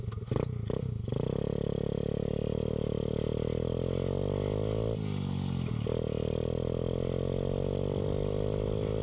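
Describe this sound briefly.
Small 125 cc four-stroke engine of a motorized beer-crate kart running under way, its pitch rising and falling with the throttle.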